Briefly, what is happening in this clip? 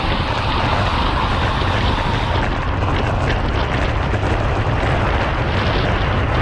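Steady wind rush and low rumble on a handlebar-mounted GoPro's microphone as a road bike rides fast in a racing bunch.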